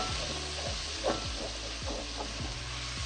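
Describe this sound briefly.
Chicken pieces frying with a steady sizzle in an aluminium karahi, freshly coated with ginger-garlic paste.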